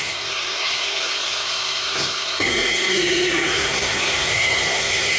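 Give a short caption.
Power tool cutting into high-carbon steel flat bar, loud and high-pitched, its whine dipping and rising repeatedly.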